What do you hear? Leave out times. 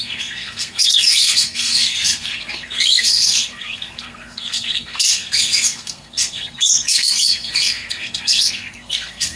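Rosy-faced lovebirds calling.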